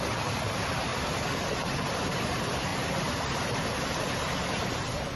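Heavy downpour and floodwater rushing across a flooded street: a loud, dense, steady hiss that drops away sharply near the end.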